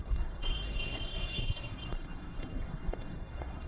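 City street noise: road traffic with a heavy low rumble. A high-pitched ringing tone sounds for about a second near the start.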